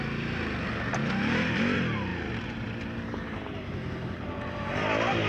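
Quad bike (ATV) engine revving, its pitch rising and falling a couple of times; louder near the end as a quad comes close.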